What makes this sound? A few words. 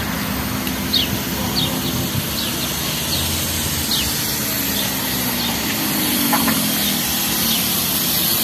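engine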